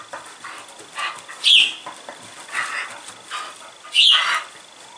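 Two short, high-pitched squeaks about two and a half seconds apart, each falling in pitch, amid light scuffling as two small dogs play on carpet.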